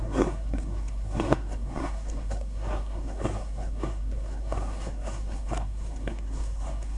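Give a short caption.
Close-miked mouth sounds of a person biting and chewing food.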